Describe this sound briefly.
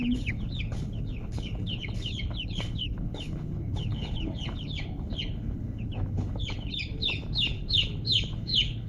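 A flock of baby chickens peeping, with many short high calls overlapping.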